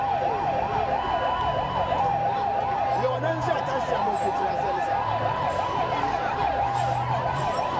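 Police vehicle sirens sounding continuously in a fast rising-and-falling yelp, about three sweeps a second. Under it a second steady tone comes and goes roughly every second, over the low drone of the vehicles.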